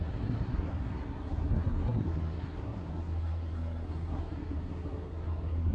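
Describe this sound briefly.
A steady low engine-like rumble with a noisy hiss over it, holding even throughout.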